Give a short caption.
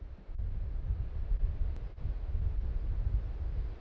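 Wind buffeting an outdoor microphone.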